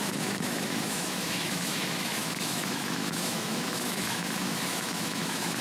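A long-haired domestic cat purring faintly and steadily while it is massaged by hand, content. A single faint click comes a little past halfway.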